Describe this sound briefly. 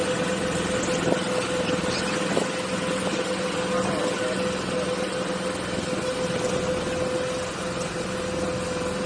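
Outboard motor on a set-net skiff idling steadily, an even hum that doesn't change.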